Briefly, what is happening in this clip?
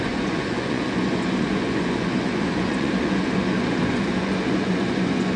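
A steady, low machine hum, like a motor running without change.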